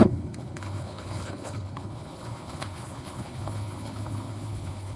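Cloth pad rubbing headlight restorer over a plastic headlight lens, a faint steady scrubbing with a few light ticks. Two short, louder sounds at the very start fall in pitch, and a low hum runs underneath.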